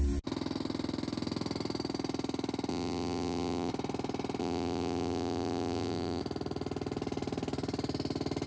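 Hydraulic breaker on a Bobcat skid-steer loader hammering concrete: a rapid, steady stream of blows over the loader's engine, stopping near the end.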